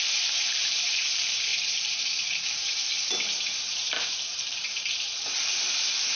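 Fresh green chilli, garlic, ginger and coriander paste sizzling loudly in hot oil with mustard seeds in a steel kadhai: the raw masala being fried off. A couple of short knocks come near the middle, and a spoon stirs it toward the end.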